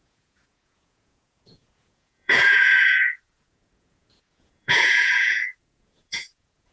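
A man breathing through one nostril in alternate-nostril pranayama, close to a headset microphone: two long breaths of about a second each, a couple of seconds apart, then a short sniff near the end.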